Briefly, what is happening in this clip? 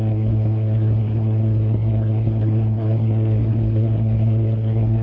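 Naturally aspirated K24 2.4-litre inline-four in a Honda Fit at a steady highway cruise, giving one steady low engine drone. Heard from a camera mounted on the outside of the car, with heavy wind and road noise.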